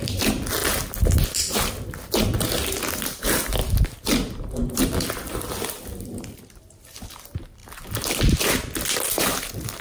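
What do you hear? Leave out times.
A large mass of slime studded with foam beads being squeezed, pressed and stretched by hand, giving irregular crackles, clicks and pops of trapped air, with a couple of quieter pauses.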